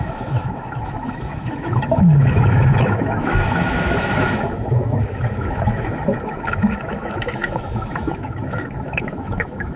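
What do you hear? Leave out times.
Scuba diver breathing through a regulator, heard underwater.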